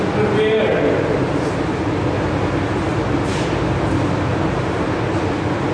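Steady hum of room noise, with a brief murmur from a man's voice about a second in.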